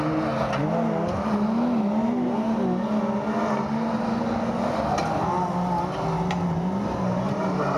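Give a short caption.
Old GAZ-51 race trucks' engines revving hard, the pitch climbing and dropping again and again as they accelerate, shift and pass.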